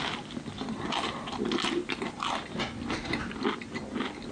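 A person biting into a slice of frozen pepperoni pizza with a baked-crisp crust, a crunch right at the start, then chewing with a run of irregular crunches and crackles.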